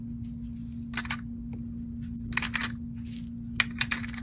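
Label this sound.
bead trays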